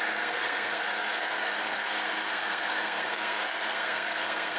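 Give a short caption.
Wet tile saw's diamond blade cutting through a chunk of ore rock: a loud, steady grinding whine that shifts in tone as the stone is pushed into the blade.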